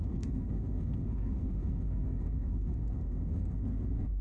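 Cabin noise inside an easyJet Airbus A320-family jet taxiing on the ground: a steady, loud low rumble of engines and wheels, with faint clicks now and then.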